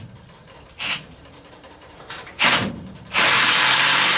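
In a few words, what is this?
power tool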